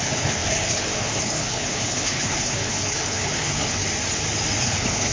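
Steady outdoor background noise: an even hiss over a low, steady engine rumble.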